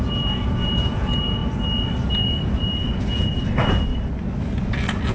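Sydney suburban train's door-closing warning: a steady run of high beeps at one pitch, about two a second, over the low rumble of the carriage. The beeps stop about three and a half seconds in, with a thump as they end.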